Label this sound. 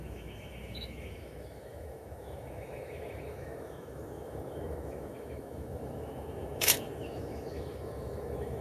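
camera shutter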